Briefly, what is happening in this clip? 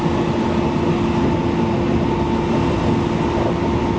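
Electric commuter train running on the Seibu line, its motor whine rising slowly and steadily in pitch as it picks up speed, over a steady lower hum and rail running noise.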